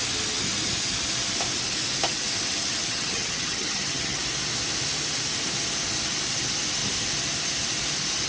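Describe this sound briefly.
CNC milling machine's end mill cutting linen phenolic.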